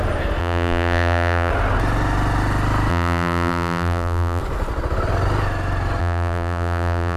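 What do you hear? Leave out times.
Motorcycle engine running while riding on a rough gravel road, picked up from the handlebars with wind rushing over the microphone.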